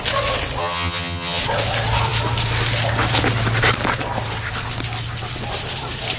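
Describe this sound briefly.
German Shepherds and the person filming moving through dry leaves and pine straw, with steady crunching and crackling underfoot.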